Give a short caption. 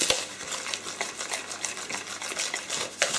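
Metal spoon stirring a crumbly churro dough in a plastic mixing bowl, with quick, irregular scrapes and clicks against the bowl.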